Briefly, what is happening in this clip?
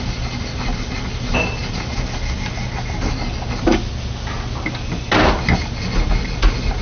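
400-grit paddles of a Wicked Edge guided sharpener stroking along a SOG tanto blade: a faint rubbing scrape.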